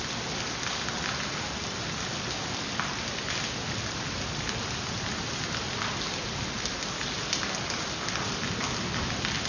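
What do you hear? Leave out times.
Heavy rain falling steadily on leaves and a roof, with scattered drops ticking.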